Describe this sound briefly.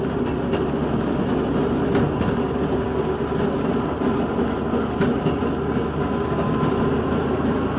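Engine of rail vehicle WCRG 335 running steadily as it rolls along the track.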